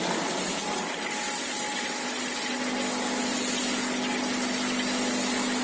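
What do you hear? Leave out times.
Seed magnetic separator running: a steady mechanical whir and hiss.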